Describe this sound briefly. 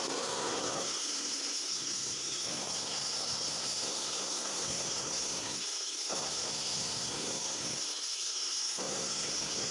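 CNC vertical machining center milling a metal block with an end mill: a steady high-pitched hiss of the spindle and cutter.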